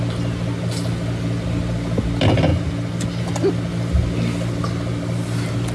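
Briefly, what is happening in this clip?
Handling noise as leaves and grass are put into a plastic ant container.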